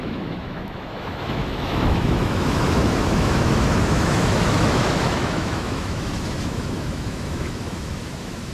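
Ocean surf: a wave breaks close by and its whitewater washes up the beach. The rushing swells about one and a half seconds in, is loudest around the middle, then eases off.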